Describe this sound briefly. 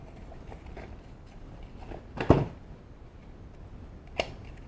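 Handling noises as a new spark plug is taken up and worked with: faint rubbing and a few light clicks and taps.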